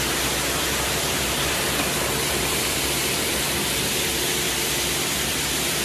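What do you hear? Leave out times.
Compact street sweeper running, its engine droning steadily while the spinning side brush sweeps the paving.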